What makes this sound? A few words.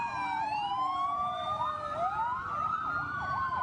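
siren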